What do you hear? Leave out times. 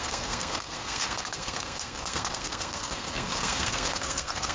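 Kitchen knife scraping the scales off a whole flounder on a wooden cutting board: a fast, uneven run of rasping scratches and clicks.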